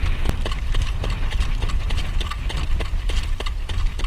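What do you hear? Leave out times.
Harness horse's hooves clip-clopping in quick succession on pavement as it pulls a jog cart, over a steady low rumble.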